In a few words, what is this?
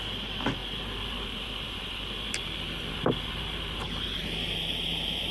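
soldering iron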